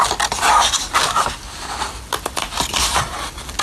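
Scissors cutting through thick black card, with the card rustling as it is handled. A few quick snips come about two seconds in, and a sharp, louder snip near the end.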